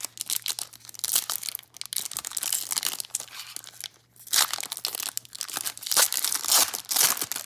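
Foil wrapper of a 2005 SPX football card pack crinkling as it is picked up and torn open, then pulled back off the cards, in uneven bursts with a short lull about halfway through.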